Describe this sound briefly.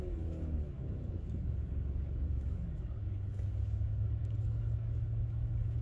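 Chrysler 300C's Hemi V8 heard from inside the cabin while driving.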